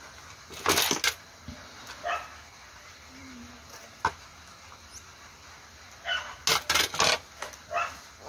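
Hands pressing and rubbing over the pages of a paper journal: short bursts of paper rustling and tapping about half a second in, a single sharp click in the middle, and the loudest cluster around six and a half seconds in.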